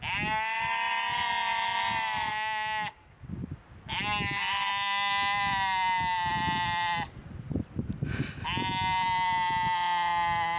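Young Valais Blacknose sheep bleating: three long, drawn-out bleats, each held steady for about three seconds, with short pauses of about a second between them.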